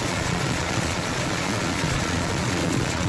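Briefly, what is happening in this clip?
Hail and heavy rain pelting down in a hailstorm: a steady, dense hiss of impacts, with a couple of brief louder moments.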